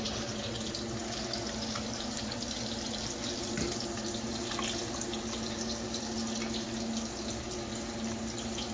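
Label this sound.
frying pan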